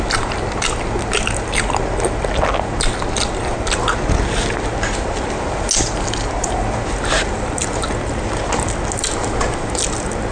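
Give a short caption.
Close-up chewing of rice and curry eaten by hand: a steady stream of small wet mouth clicks and smacks as a mouthful is chewed.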